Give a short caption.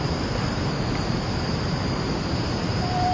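Steady high-pitched drone of forest insects.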